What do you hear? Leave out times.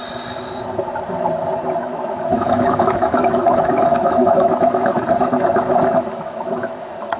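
Scuba diver breathing through a regulator underwater: a high hiss with each inhalation and a louder rush of bubbling with each exhalation, several breaths in turn over a steady low hum.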